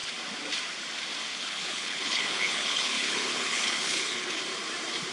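Steady outdoor forest ambience: an even hiss with a faint steady high drone, broken by a few faint clicks.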